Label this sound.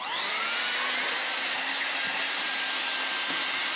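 handheld vacuum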